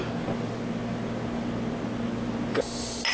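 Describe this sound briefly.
A few faint, spaced clinks and knocks of a glass coffee carafe and ceramic mugs being handled on a kitchen counter.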